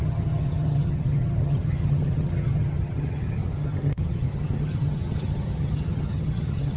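Inside a moving double-decker bus: steady engine drone and road rumble, with a low engine hum that fades out about two and a half seconds in. There is a split-second cut-out just past the middle.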